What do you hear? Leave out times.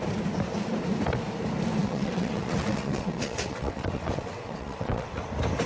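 Passenger train running along the line, heard from aboard: a steady rumble with the clickety-clack of wheels over rail joints.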